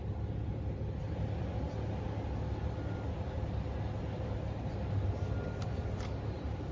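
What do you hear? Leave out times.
Steady low drone of a semi truck's engine and road noise heard inside the cab while cruising on the highway.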